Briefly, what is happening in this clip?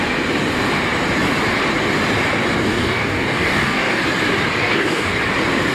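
Diesel-electric freight locomotives, Pacific National 93 class and NR class, passing one after another with their engines running and container wagons rumbling over the rails.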